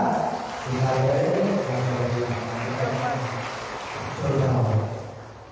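Indistinct talking: a man's voice close by over a general hubbub of voices. The hubbub dies down near the end.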